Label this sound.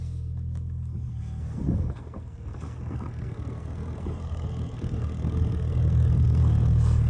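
snowmobile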